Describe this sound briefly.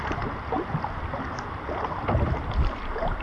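River water lapping and splashing against the side of a canoe, with many small irregular plips and gurgles.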